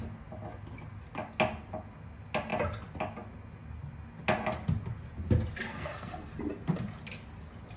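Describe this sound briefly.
Kitchen tap running into a stainless steel sink while chicken offal is washed, with irregular knocks and clatters of things handled in the sink.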